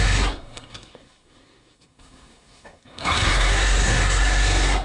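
Juki sewing machine stitching fast: a run that stops under half a second in, then after a pause about three seconds long the motor spins up again with a rising whine, runs steadily for nearly two seconds, and stops.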